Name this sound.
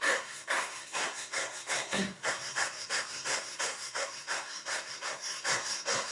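human breathing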